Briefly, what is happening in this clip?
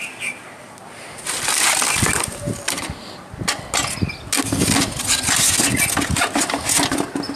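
Sun-dried firewood sticks clattering and knocking against one another and against a metal bucket as they are gathered and loaded in, in several bouts of rapid clatter.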